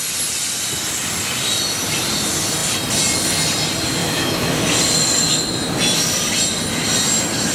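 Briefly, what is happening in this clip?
Freight train rolling by, its steel wheels squealing thin and high against the rails.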